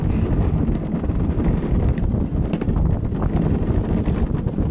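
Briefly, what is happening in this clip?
Luge cart's wheels rolling fast over an asphalt track, a steady loud noise, with wind buffeting the microphone.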